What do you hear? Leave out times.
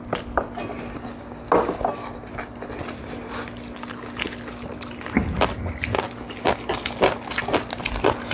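People eating at a table: chopsticks and dishes clicking and knocking, with chewing and biting into lettuce wraps.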